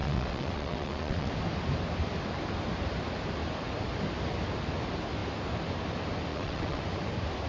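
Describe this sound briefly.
Fast, silt-laden mountain river in spate rushing over stones.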